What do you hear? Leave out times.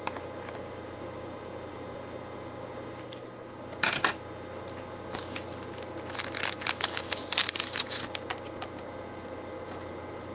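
A small cardboard candy-toy box being torn open and its plastic wrapper crinkled.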